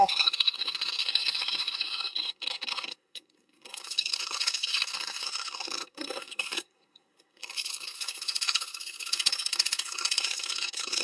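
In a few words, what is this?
saw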